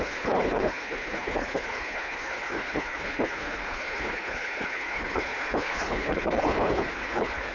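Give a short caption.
Road and wind noise from a moving vehicle: a steady rush with frequent short, irregular knocks and rattles.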